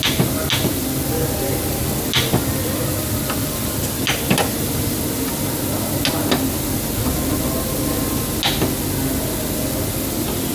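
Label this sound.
printer button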